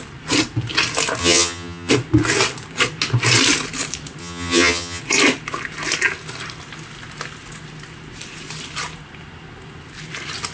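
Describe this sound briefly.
Green glitter slime with small beads mixed in, kneaded, squeezed and stretched by hand: irregular bursts of sticky crackling and clicking, with quieter stretches between.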